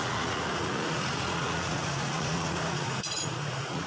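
A steady engine hum runs throughout. About three seconds in there is a short ringing metal clink, and just before the end a sharper click, as metal scooter CVT parts are handled and set down.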